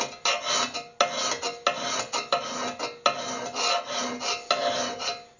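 Steel hand file rasping across the bit of a Pulaski fire tool clamped in a vise, in quick repeated strokes, about two a second, sharpening the edge.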